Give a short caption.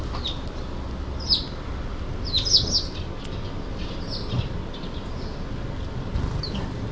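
Sparrows chirping: short, quickly falling chirps at irregular intervals over a steady low rumble.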